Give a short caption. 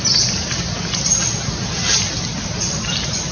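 A dozen or so short, high-pitched animal chirps, irregularly spaced, over a steady low hum.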